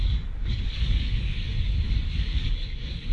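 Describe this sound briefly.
Wind rumbling on the microphone of a skier moving downhill, over the steady hiss and scrape of skis sliding on packed snow.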